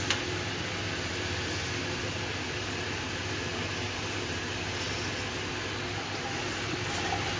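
A steady low hum and hiss, with a few light clinks of a metal spoon against the kadhai as sugar goes into the cooking bottle gourd.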